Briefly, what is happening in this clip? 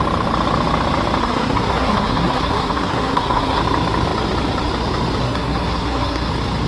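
Scania R490 truck's 13-litre straight-six diesel idling steadily.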